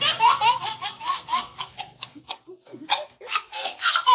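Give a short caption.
A young child laughing over and over in quick runs of laughter.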